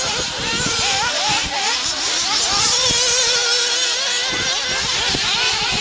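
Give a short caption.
Several radio-controlled 1/8-scale off-road buggies racing, their small nitro engines revving up and down in overlapping, wavering high-pitched whines.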